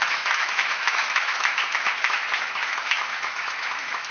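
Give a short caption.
Audience applauding.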